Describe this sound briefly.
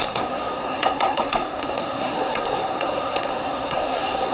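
Handling noise from a plastic reptile tub: sharp clicks and taps.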